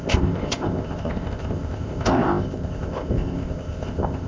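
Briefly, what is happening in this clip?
Komatsu crawler excavator travelling on its steel tracks: the diesel engine runs steadily under irregular clanks and knocks from the track chains.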